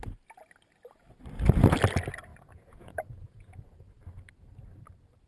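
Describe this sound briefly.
Water sounds picked up by a camera submerged in a lake.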